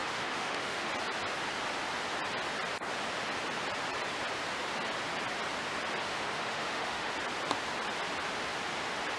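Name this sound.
ambient noise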